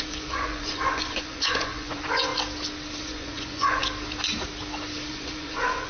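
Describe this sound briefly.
Close-miked chewing and lip-smacking on a fried chicken leg: many sharp wet clicks, with short high-pitched squeaky sounds recurring throughout. A steady low hum sits underneath.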